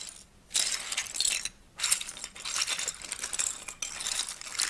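Plastic building bricks clattering, a quick run of small hard clicks and clinks with two short breaks.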